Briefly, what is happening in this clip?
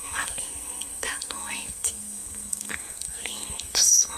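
Fingers massaging and raking through a mannequin head's wig hair close to a sensitive microphone: an irregular stream of short, crackly rustling and scratching strokes.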